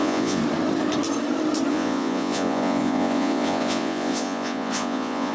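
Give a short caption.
Bolt cutters snapping through the rusted steel spokes of a motorcycle wheel.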